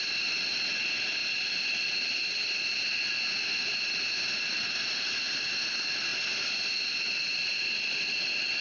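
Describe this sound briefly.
F-15J Eagle's twin F100 turbofan engines running steadily on the ground after start-up: a loud, even, high-pitched whine over rushing noise.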